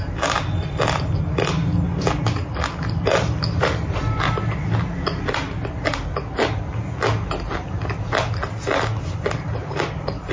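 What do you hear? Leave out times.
Close-up chewing of crunchy dry clay shale.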